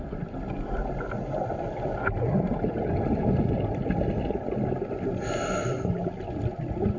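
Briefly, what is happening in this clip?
Scuba diver breathing through a regulator underwater.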